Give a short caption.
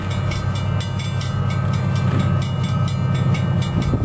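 Canadian Pacific GE Evolution-series diesel locomotives leading a freight train approaching from a distance: a steady low engine rumble under a rushing haze, slowly growing louder.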